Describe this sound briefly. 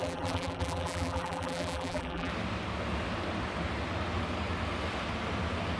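Modified pulling tractor engines idling with a loud, steady low drone and a wash of noise.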